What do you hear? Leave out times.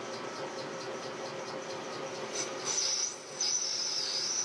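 Metal lathe running steadily with a constant hum and whine while taking a light facing cut on a brass part.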